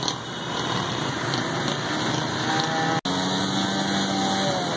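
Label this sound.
motorcycle engine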